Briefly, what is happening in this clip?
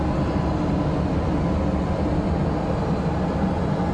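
Steady roar of engines and airflow inside a Boeing 737-800 cabin in cruise.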